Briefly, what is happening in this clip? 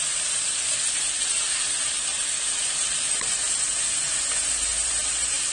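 Whole small fish cooking in a steel pot on a gas burner, giving a steady sizzling hiss.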